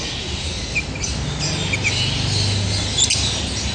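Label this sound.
lovebird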